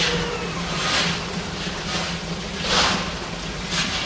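Asian small-clawed otter digging and scratching in loose sand: a few separate scratchy rustles, roughly one a second, the loudest about three seconds in, over a steady low hum.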